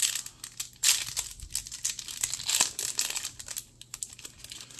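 A 2022 Bowman baseball card pack's foil wrapper being torn open and crinkled in the hands, in irregular bursts of crackling.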